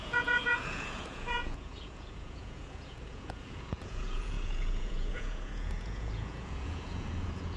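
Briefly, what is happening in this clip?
Town street traffic: vehicle engines and road noise run throughout.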